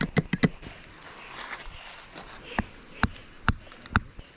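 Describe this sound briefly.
Night insects keep up a steady high-pitched trill that drops out briefly a few times.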